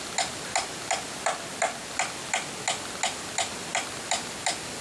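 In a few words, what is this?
hammer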